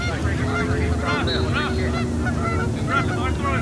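A flock of geese honking overhead, many short overlapping calls throughout, faint over a low steady rumble.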